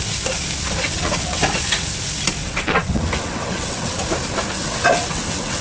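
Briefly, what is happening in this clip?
Chopped bitter gourd and grated coconut sizzling as they fry in a pan, with a spatula scraping and clicking against the pan as they are stirred.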